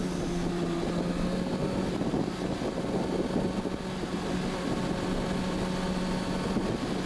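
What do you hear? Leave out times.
Suzuki GSX-R sportbike's inline-four engine heard from the rider's seat at high speed, with wind rushing over the bike. The engine holds a steady note.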